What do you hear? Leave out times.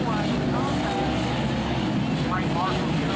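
Dirt-track open-wheel modified race cars' V8 engines running at speed around the oval, a continuous loud engine note that rises and falls as the cars go through the turns.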